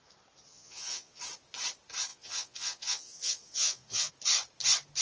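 Plastic card rubbed back and forth over thin tissue paper, smoothing it down onto a glued page. After about a second of quiet, soft scraping strokes come about three a second, growing louder.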